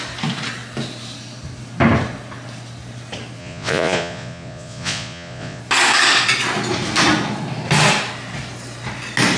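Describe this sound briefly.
Dishes and cutlery clinking and clattering: a long run of separate knocks and clinks, as from kitchenware being handled.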